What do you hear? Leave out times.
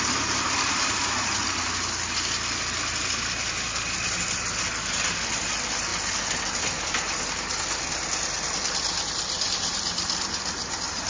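Farm tractor engine running steadily under load as it pulls a SIP 220 hay rake through cut hay, heard close to the tractor.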